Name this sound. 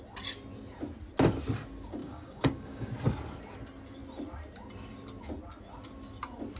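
utensil on bowl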